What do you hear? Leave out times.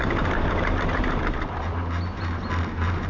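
Chairlift ride heard from the chair: steady wind and running noise from the lift.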